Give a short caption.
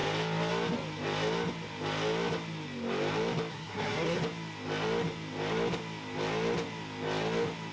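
Ford Mustang doing a burnout, its engine held at high revs and spinning the rear tyres.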